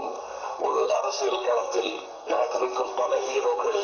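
A man speaking steadily into a handheld microphone, the voice thin with little low end.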